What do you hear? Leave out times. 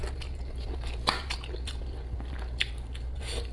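Close-miked chewing and biting of braised pork: a continuous run of short, wet mouth clicks over a low steady hum.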